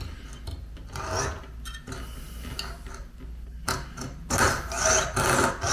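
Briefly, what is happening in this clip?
A jeweler's saw with a fine blade cutting a groove through the base of a small HOn3 model railroad rail held in a wooden guide.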